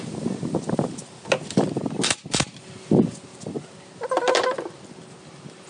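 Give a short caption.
Pneumatic brad nailer firing nails into a pine pallet-wood frame: a run of sharp, irregular shots, some in quick pairs, mixed with the knock of wood handled on the bench.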